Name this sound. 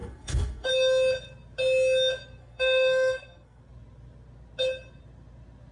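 fire alarm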